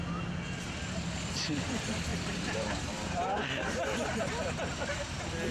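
Steady low engine hum, with people talking over it past the middle.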